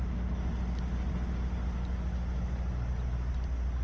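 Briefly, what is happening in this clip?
Semi truck's diesel engine running steadily with a low hum, under a steady hiss.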